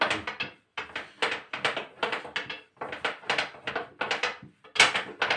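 Thin wooden rolling pin (oklava) pressed hard onto lahmacun dough on the countertop in quick back-and-forth strokes, each a short knock and rub, about two a second.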